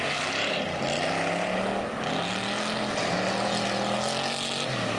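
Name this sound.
race car engine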